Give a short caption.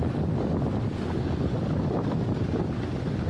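Wind rushing and buffeting over the microphone, with a low, steady rumble of a toboggan running down the track.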